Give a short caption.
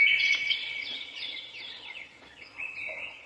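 Several songbirds singing at once in a forest. Their overlapping phrases are made of quick repeated notes and trills.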